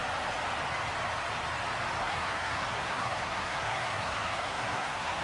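Steady, even hiss with no distinct events.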